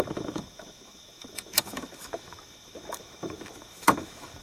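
Sharp knocks and clicks on a plastic kayak hull as a kayak cart is worked down through the scupper holes: a quick rattle at the start, then scattered single knocks, two louder ones about two and four seconds in.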